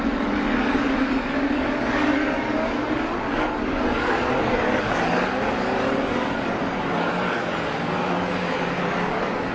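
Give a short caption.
A pack of street stock race cars running together on a dirt oval. Several engines sound at once, their pitches overlapping and rising and falling through the turns.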